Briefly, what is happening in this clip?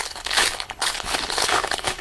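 Foil wrapper of an Upper Deck hockey card pack crinkling and tearing as it is ripped open by hand.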